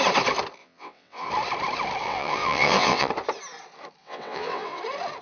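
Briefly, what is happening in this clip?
Electric motor and gears of an Axial Bronco RC rock crawler whining in stop-and-start bursts as it climbs over rock.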